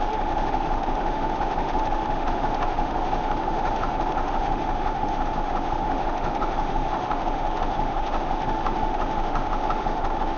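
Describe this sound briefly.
Bernina domestic sewing machine stitching at a steady high speed through a quilt sandwich, with rapid ticking of the needle over the motor whine.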